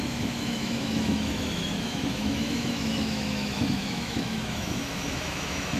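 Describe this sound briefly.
Karosa B951E city bus heard from inside the passenger cabin while driving: engine and drivetrain running, with a whine that rises and falls in pitch as the bus speeds up and slows down, a couple of brief knocks late on.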